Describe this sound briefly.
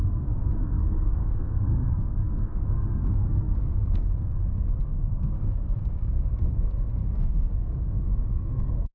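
A car driving along a rough dirt road, heard from inside the cabin: a steady low rumble of the engine and tyres, with faint scattered ticks.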